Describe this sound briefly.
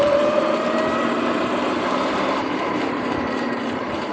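Sur-Ron X electric dirt bike's motor and drivetrain whining.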